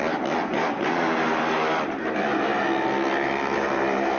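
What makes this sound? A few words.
motorcycle engine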